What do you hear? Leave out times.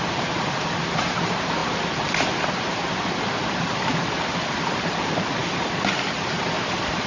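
Stream water running steadily, with a few isolated sharp snaps.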